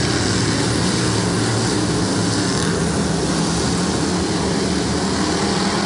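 A pack of dirt-track modified race cars running around the oval: a loud, steady drone of many engines blended together, heard from the grandstand.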